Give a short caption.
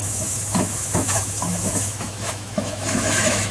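Wooden spoon scraping and knocking against a nonstick pot while stirring onions and spices frying in oil.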